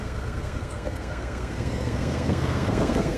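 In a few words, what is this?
motorcycle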